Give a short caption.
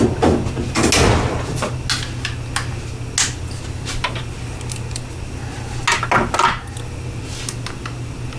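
Scattered clicks and knocks of hand tools working fender bolts.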